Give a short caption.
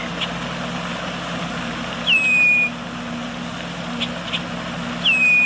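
Red-winged blackbird calls.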